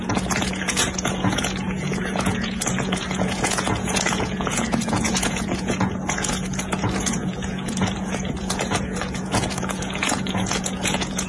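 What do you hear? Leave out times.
Thick strawberry jam boiling in a speckled enamel pot, popping and spitting in irregular quick clicks as a wooden spoon stirs it, over a steady low hum.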